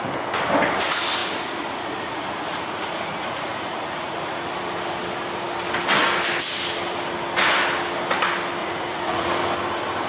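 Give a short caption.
Pneumatic pop-rivet guns pulling blind aluminium rivets into the wing ribs and spar.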